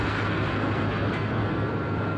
Lentzweiler, Wintger, Luxemburg - Eselborn, industry zone, foundry
An der Fertigungshalle einer Giesserei. Der Klang der Maschinen aus dem Inneren der Halle.
At a construction hall of a foundry. The sound of machines inside.